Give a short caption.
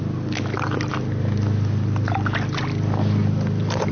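Common carp being released in shallow water: small splashes and drips as it is held at the surface.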